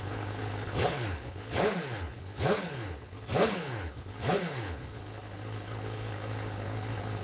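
Suzuki GSX-S1000's inline-four running through an SP Engineering Tri Oval big-bore carbon fibre end can with the baffle in. It idles steadily, is blipped five times about a second apart, each rev rising and dropping back to idle, then settles to a steady idle.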